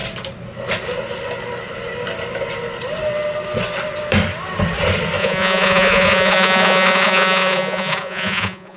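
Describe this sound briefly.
A run of clicks and knocks.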